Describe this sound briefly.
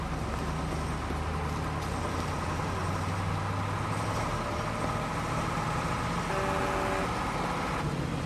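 Heavy truck engine running steadily.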